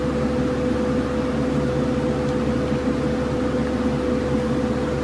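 Steady background hum and hiss with one constant mid-pitched tone, like a fan or small appliance running.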